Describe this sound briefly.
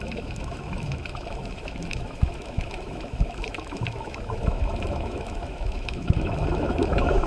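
Muffled underwater noise picked up through a camera's waterproof housing, with the bubbling and gurgling of a scuba diver's exhaled air rising from the regulator. It swells and fades irregularly.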